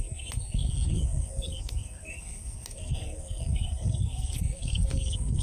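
Small birds chirping and twittering in woodland, many short calls throughout, over uneven low rumble and thumps on the microphone and a few sharp clicks.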